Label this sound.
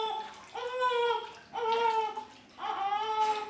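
baby cry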